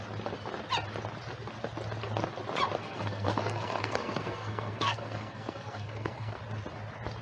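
Steady rain pattering and dripping in a tarp-covered chicken run, with three short, falling, squeaky calls from the chickens spread through it.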